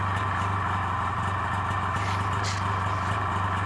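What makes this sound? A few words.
snowmobile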